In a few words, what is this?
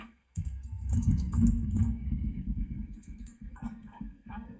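computer keyboard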